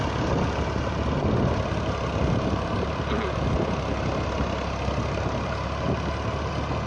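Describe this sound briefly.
Fiat 480 tractor's three-cylinder diesel engine running steadily under load while pulling a plough through dry soil.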